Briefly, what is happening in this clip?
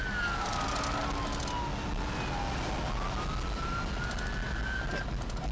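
Police patrol car driven hard, heard from inside the cabin: steady engine and road noise, with the engine's pitch climbing several times as it accelerates.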